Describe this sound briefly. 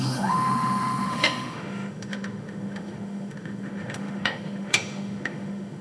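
Fourth-axis rotary table motor jogging.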